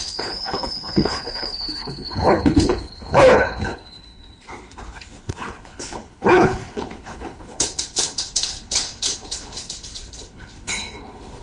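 Airedale terrier, excited after a bath, barking in short loud bursts about three times, amid a quick patter of clicks and scuffles as it dashes around.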